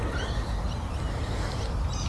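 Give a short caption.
Outdoor background ambience: a low steady rumble with faint, scattered bird calls.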